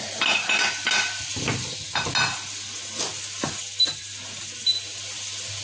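Spoon stirring chopped onion, peppers and carrots frying in oil in a stainless steel pot, knocking against the pot several times over a light sizzle. Near the end, two short high beeps from the hob's touch controls.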